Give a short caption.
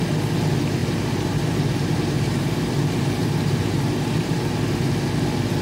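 A steady low hum, several held low tones over a faint even hiss, unchanging throughout, like a running appliance or fan in the room.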